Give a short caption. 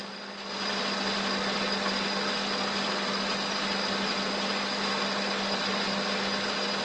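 Metal lathe running with a steady hum, turning a cast aluminium-bronze (CuAl5) spinning top held between the chuck and a tailstock live centre.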